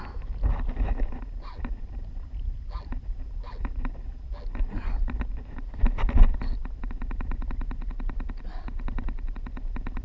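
Spinning reel clicking rapidly and evenly for the last few seconds while a fish pulls against a bent rod. Before that come scattered knocks and handling noises.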